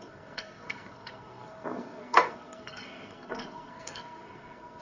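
Light clinks and knocks from a glass bowl and a steel mixer-grinder jar as boiled spiny gourd pieces are lifted out and dropped in by hand. About seven scattered taps, the loudest about two and a half seconds in.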